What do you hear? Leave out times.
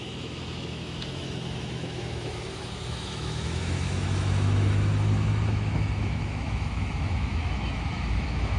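E5 series Shinkansen train running past at speed along a concrete viaduct.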